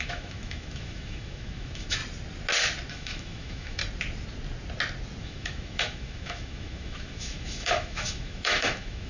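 Plastic snap-fit clips on the top case of an Acer Revo RL80 mini PC popping free as a plastic guitar plectrum pries along the edge: sharp clicks every second or two, the loudest about two and a half seconds in.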